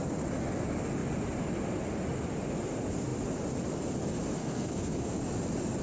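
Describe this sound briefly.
Steady low rumbling outdoor noise of wind and waves on choppy open water, with no bird call.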